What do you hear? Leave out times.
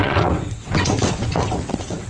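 Ratchet chain binder being cranked tight, its pawl clicking in repeated strokes as the handle is worked back and forth, tensioning a chain that pulls a bent bush hog deck back into line.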